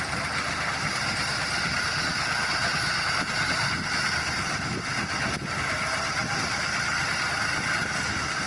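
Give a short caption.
Ford tractor engine running steadily as it drives a rear-mounted capstan winch hauling in a beach seine net's rope, with a steady high whine over the low rumble.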